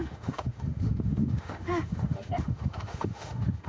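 A woman talking, with a steady faint hum underneath.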